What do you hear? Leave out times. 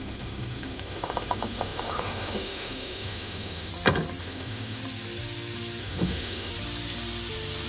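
Sliced sujuk sausage frying in foaming butter and oil in a nonstick pan: a steady sizzle with scattered sharp pops and spatters.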